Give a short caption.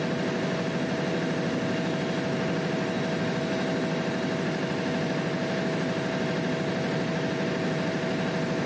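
Large Cummins diesel generator set running steadily off-load, a loud even engine drone with no change in speed.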